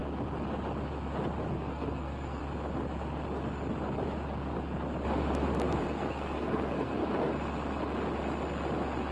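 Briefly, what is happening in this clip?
Boat engine droning steadily under the rush of wind and water past the hull.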